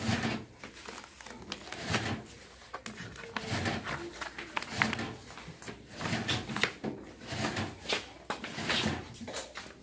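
Paper rustling and crinkling as the stiff pages of a large spiral-bound sketchbook are turned and smoothed flat by hand, in a run of short rustles and soft flaps.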